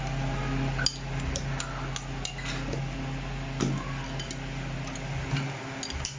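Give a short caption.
Metal spoon stirring thick chocolate rice porridge with milk in an enamel bowl, with a dozen or so scattered clinks of the spoon against the bowl. A steady low hum runs underneath.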